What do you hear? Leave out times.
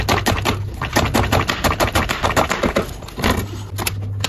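Kitchen knife chopping vegetables (scallions, zucchini, yellow bell pepper) on a hard glass cutting board: sharp clicking strokes in quick runs with short pauses between them. A low hum runs under parts of it.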